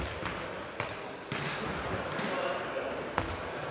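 Football-tennis ball hitting feet and the wooden sports-hall floor, a handful of sharp thumps echoing in the large hall, the loudest about three and a half seconds in, with players' voices in between.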